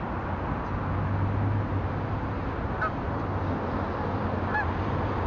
Cedar Creek Park, Parkway Boulevard, Allentown, PA, USA - A horde of geese in Lake Muhlenberg
I stumbled across a giant gathering of geese and they were pretty talkative. I got the mic as close as I could to the geese without disturbing them - no geese were harmed in the making of this recording!